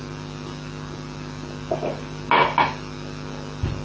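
A drinking glass set down on a hard surface: two sharp clinks about a third of a second apart, over a steady electrical hum, with a soft low thump near the end.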